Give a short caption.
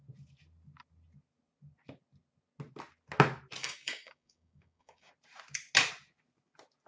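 A trading card hobby box being opened and its packs torn and handled: irregular bursts of tearing, rustling and crinkling of cardboard and wrappers, some sharp and clicky.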